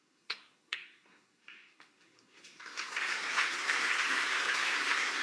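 Snooker cue tip striking the cue ball with a sharp click, the cue ball hitting the reds a moment later, and a few lighter clicks of balls and cushions. From about three seconds in the audience applauds steadily.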